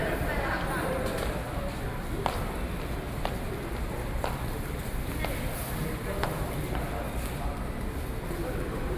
Chiayi Station, Chiayi City - Station hall
in the Station hall, Sony PCM D50 + Soundman OKM II